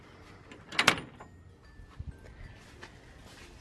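A door being opened: one short scraping rush about a second in, then a couple of faint knocks.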